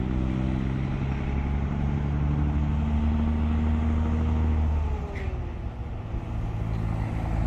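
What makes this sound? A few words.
truck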